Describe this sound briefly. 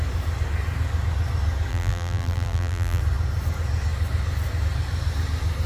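Freight train rolling past: a steady low rumble of cars on the rails.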